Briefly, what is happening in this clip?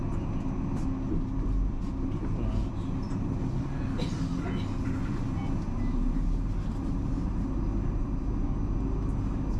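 Electric suburban train running on the track, heard from inside the carriage.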